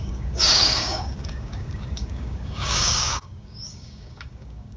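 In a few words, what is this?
breathing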